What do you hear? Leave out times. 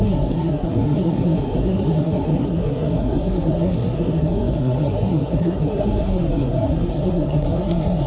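Steady low rumbling noise, muffled, with little above it, from a faulty audio recording.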